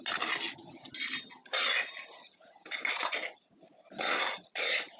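Small metal plate scraped across a concrete floor in about six short strokes, each a fraction of a second long with short pauses between, scooping up dirt and ash.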